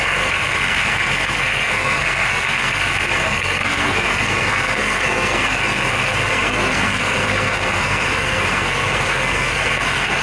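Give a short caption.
Steady, machine-like background drone with hiss at an even level.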